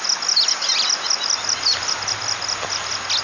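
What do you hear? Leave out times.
Forest ambience: insects keep up a steady high-pitched drone.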